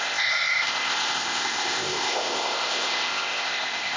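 A short, high horn toot about half a second in is the loudest sound. Under it runs traffic noise with tyres hissing on a wet street, and a passing vehicle's hum drops in pitch a couple of seconds in.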